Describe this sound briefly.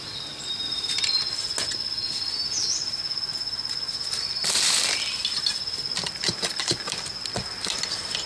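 Irregular scrapes and knocks of a small hand digging tool chopping and prying in root-filled soil.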